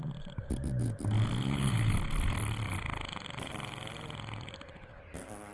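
A long, low fart sound, wavering in pitch and fading gradually toward the end.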